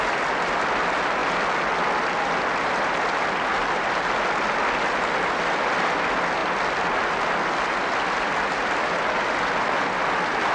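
Large stadium crowd applauding steadily, a dense even clatter of many hands.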